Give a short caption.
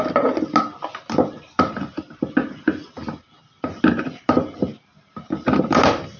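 Electric mini chopper with a plastic push-top motor head grinding shallots, garlic, candlenuts and spices with water into a paste.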